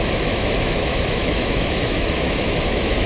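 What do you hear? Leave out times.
Steady rush of water pouring over a low concrete weir into the river, an even, unbroken noise.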